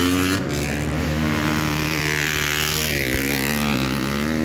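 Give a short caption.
250cc four-stroke motocross bikes racing on a dirt track, their engines revving up and dropping back again and again as riders work the throttle over the jumps and straights. More than one engine is heard at once.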